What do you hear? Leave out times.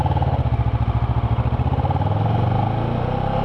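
Kawasaki Ninja 650R's parallel-twin engine heard from the rider's seat while riding.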